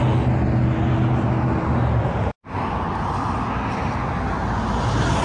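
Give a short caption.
Road traffic running along the street.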